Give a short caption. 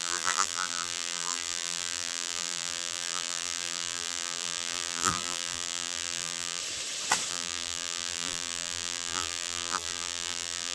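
Black bear meat and onion sizzling in a pot over a campfire: a steady hiss with scattered sharp crackles.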